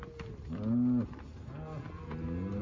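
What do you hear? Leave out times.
Hereford and black baldy cows mooing over and over, about five low calls that rise and fall in pitch.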